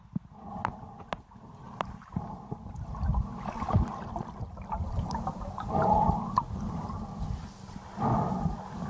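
Underwater sound from a camera submerged in a lake: a low rumble of moving water with scattered clicks, and louder bubbling gushes around five and a half and eight and a half seconds in as a swimmer's bubbles stream past.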